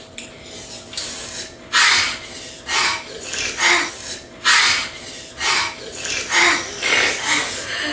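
A child breathing hard in short, sharp breaths through the mouth, about seven in a row roughly a second apart, sucking air in to cool a mouth burning from spicy noodles.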